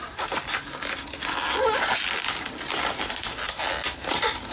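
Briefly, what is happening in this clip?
Cardboard and paper packaging handled and opened by hand: box flaps scraping and rubbing, paper tearing and crinkling, with many short sharp clicks scattered throughout.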